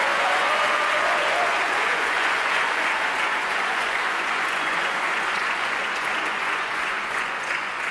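Large audience applauding, slowly fading toward the end.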